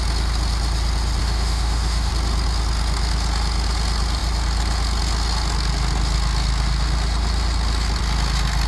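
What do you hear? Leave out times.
Tractor engine running steadily under a homemade firewood saw with a chainsaw-type bar.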